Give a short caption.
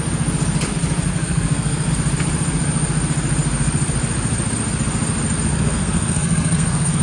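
Hong Kong double-decker tram running along its street track: a steady low rumble and hum from the motors and wheels on the rails.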